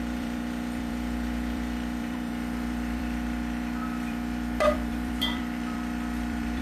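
Steady low electrical hum, with a light clink about four and a half seconds in and two fainter ticks after it.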